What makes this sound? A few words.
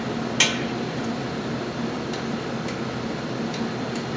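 hand tools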